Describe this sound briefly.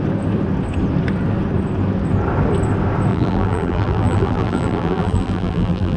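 Vehicle driving on an open road: steady engine and road rumble.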